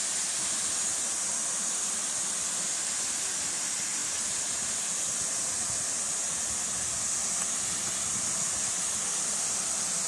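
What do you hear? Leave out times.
Steady rushing hiss of a stream's waterfall cascading over rock ledges into a pool.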